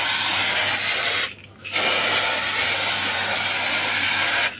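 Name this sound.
spray can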